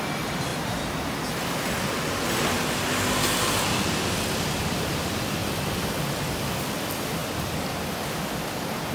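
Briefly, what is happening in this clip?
Road traffic on a city street: a steady rush and hum of passing cars.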